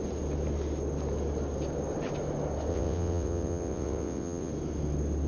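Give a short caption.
A steady, high-pitched insect chorus.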